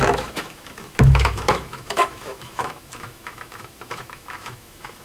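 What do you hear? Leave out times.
Thin clear plastic packaging trays being handled and pulled apart: irregular crinkling, clicking and tapping of the plastic.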